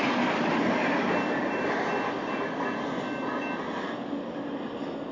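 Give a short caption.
Intermodal freight train's cars rolling by on the rails, the wheel and rail noise fading steadily as the train moves away.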